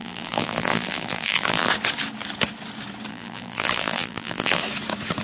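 Paper rustling and crinkling as a CD booklet is handled and its pages turned, with a few short clicks.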